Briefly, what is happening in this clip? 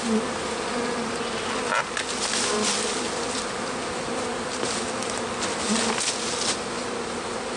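Loud, steady buzzing of a honeybee swarm disturbed from its cluster on a tree, with sharp snaps and rustles of loppers cutting through leafy branches scattered through it.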